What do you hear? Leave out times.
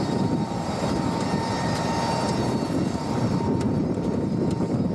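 Steady drone of a parked jet airliner and apron machinery.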